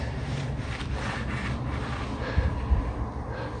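Footsteps on an ice-covered walkway: a few faint, irregular scuffs and taps of shoes on ice, one a little louder about two and a half seconds in, over a steady low rumble.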